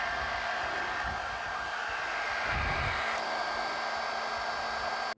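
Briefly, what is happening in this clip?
Rowenta Brush Activ' Nano Smart rotating hot-air brush running, a steady rush of blown air with a thin high whine.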